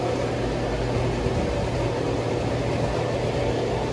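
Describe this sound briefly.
Steady machinery noise in a chassis dyno cell: an even roar with a low hum underneath.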